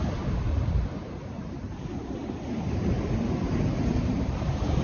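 Small ocean waves breaking and washing up the sand at the water's edge, a steady rushing surf, with wind buffeting the microphone.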